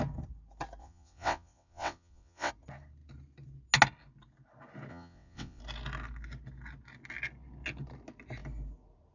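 A ring-pull tin can being opened by hand: a run of sharp metallic clicks and knocks as the tin is handled and the ring pull is worked, the loudest about three and a half seconds in. Over the last few seconds the thin metal lid scrapes and tears as it is peeled back.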